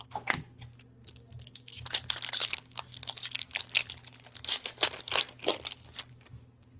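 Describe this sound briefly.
Trading-card pack wrapper crinkling and tearing as the pack is opened and handled. A few crackles come first.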